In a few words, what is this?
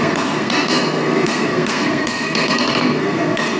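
hammer on anvil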